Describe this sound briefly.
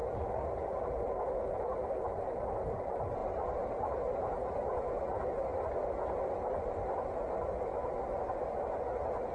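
Steady rushing noise of a bicycle ride on a paved path: tyres rolling on asphalt and wind on the microphone, with faint irregular ticks throughout.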